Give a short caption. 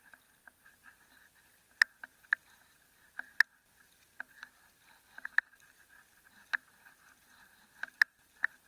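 A fishing net being hauled in and picked clear by hand on a boat.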